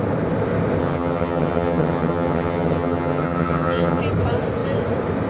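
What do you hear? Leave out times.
Steady road and engine noise inside the cabin of a moving car, with a voice heard briefly now and then.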